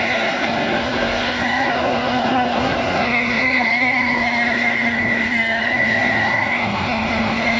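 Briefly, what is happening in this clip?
Holden VS Commodore's 3.8-litre V6 doing a burnout.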